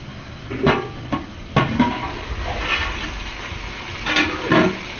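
Metal clanks as the aluminium lid is lifted off a pot of country chicken, then a steady sizzle of the chicken cooking in its own juices, with more metal clanks near the end.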